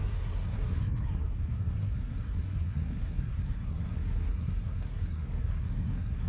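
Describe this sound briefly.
Motorcycle engine running while riding on a gravel road, under heavy low wind rumble on the camera microphone.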